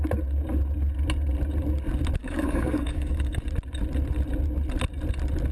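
Steady low rumble of wind and 4.8-inch fat tyres on the microphone of a fatbike rolling along a dirt trail, with frequent knocks and rattles as the bike goes over bumps.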